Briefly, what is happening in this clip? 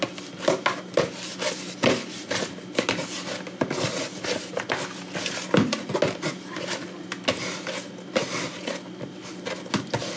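Hands kneading flour dough in a plastic bowl: irregular soft thumps and knocks as the dough is pushed, folded and turned against the bowl, with a light brushing rustle of hands and flour.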